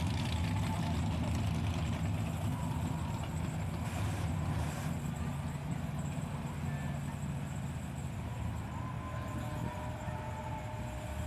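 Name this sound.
car engine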